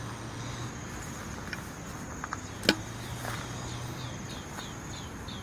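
Insect chorus trilling steadily at a high pitch. In the second half there is a run of short falling chirps from another animal, and a single sharp click about two and a half seconds in.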